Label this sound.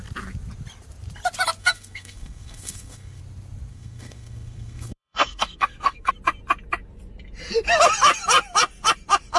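chicken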